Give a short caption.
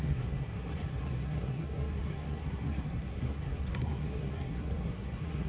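Spring roll wrapper shallow-frying in hot oil in a frying pan.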